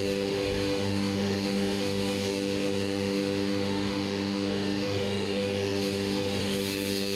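A steady machine hum at one unchanging pitch, with a faint hiss above it.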